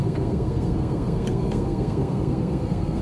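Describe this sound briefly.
Steady, low cabin noise inside an Airbus A350-900 climbing out after takeoff: the rumble of its Rolls-Royce Trent XWB engines and the airflow, unchanging throughout, with a faint steady hum and a few faint ticks.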